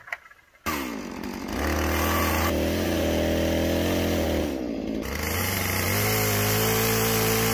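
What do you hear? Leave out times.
A few sharp knocks.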